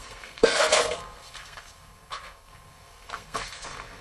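Camp cookware being handled: one short clatter about half a second in, then a few faint clicks.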